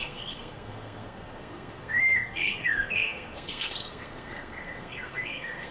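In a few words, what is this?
bird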